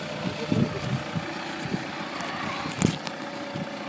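Vauxhall Vectra's engine idling quietly as the car rolls slowly in neutral, with a brief knock about three seconds in.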